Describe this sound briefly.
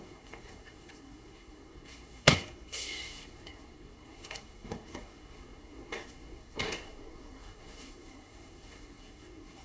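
Kitchen utensils and cookware being handled while a biscuit base is pressed into a cake tin.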